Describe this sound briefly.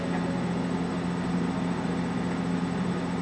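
Steady low hum under a constant hiss, unchanging in level: room or recording background noise.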